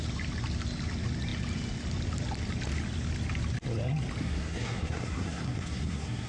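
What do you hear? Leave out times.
Steady rush of running creek water.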